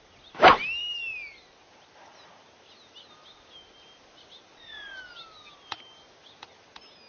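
A golf club strikes the ball with one sharp crack, and a whistle follows that rises and then falls away over about a second. Throughout, there is steady outdoor ambience with small birds chirping, and later a shorter falling whistle and a few faint clicks.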